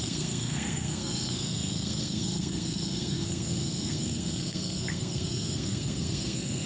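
Insects droning steadily in a high, thin tone over a low, even rumble, with a few faint short chirps.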